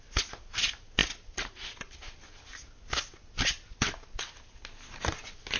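Tarot cards being shuffled and handled: a run of quick, irregular card snaps and flicks as a card is drawn from the deck and laid down on the table spread.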